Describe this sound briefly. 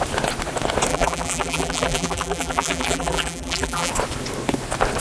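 Close-miked chewing and biting of cheesy pizza, a dense run of small mouth clicks and smacks.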